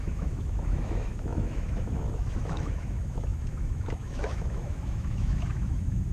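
Wind buffeting the kayak-mounted camera's microphone, a steady low rumble, with water lapping and slapping softly against the kayak hull.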